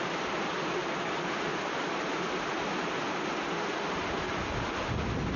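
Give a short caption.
Wind buffeting the microphone over a steady rushing noise.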